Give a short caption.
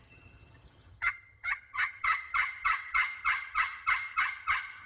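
Loud turkey calling on a hunter's call.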